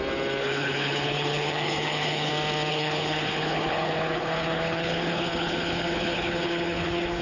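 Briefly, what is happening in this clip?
Racing kart engine heard from on board, running at high revs under full throttle.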